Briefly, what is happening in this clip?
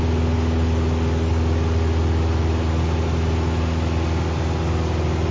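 Cessna light aircraft's engine and propeller droning steadily in flight, heard from inside the cabin.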